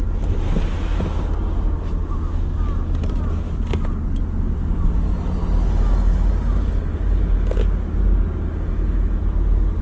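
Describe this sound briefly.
Steady low rumble, with rustling and small knocks as a person shifts around on a bed platform inside a car.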